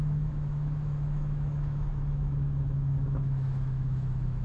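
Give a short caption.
Dodge Challenger SRT Hellcat's supercharged 6.2-litre HEMI V8 heard from inside the cabin.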